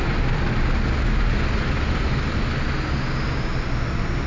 中山區行仁里, Taipei City - In the Street
walking In the Street, Traffic Sound, Being compiled and ready to break the market, Binaural recordings, Zoom H4n+ Soundman OKM II
20 January 2014, 14:51